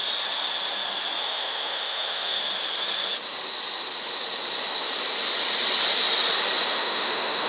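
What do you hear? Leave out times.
Electric motors of a Lego Technic SD40-2 model locomotive's powered three-axle bogies whining high and steady as the train runs on plastic track.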